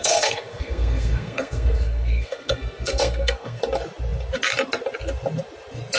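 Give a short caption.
Light metallic clicks and clinks at irregular intervals.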